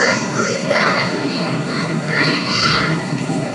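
An 11-month-old baby babbling and squealing in three high-pitched calls, each gliding up and down in pitch.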